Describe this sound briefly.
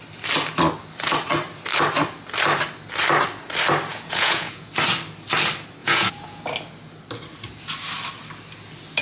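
Chef's knife chopping red bell pepper and tomato on a cutting board.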